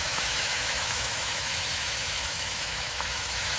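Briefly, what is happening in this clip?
Turmeric-coated squid rings sizzling steadily as they fry in hot oil in a wok.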